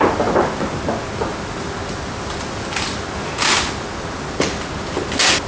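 Handling sounds of a paper shopping bag and a chain-strap handbag on a countertop: a cluster of small rustles and knocks at first, then two short, sharp rustles, the louder one near the end as the handbag is set down.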